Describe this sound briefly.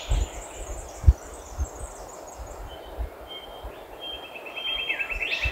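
Wild birds calling.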